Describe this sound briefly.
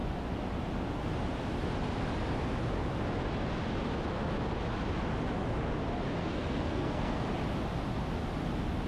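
Bridal Veil Falls crashing onto the rocks at close range: a loud, steady roar of pounding water.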